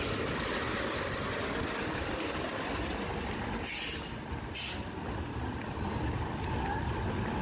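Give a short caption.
Road traffic with heavy trucks on a wet road: a steady engine rumble and tyre noise.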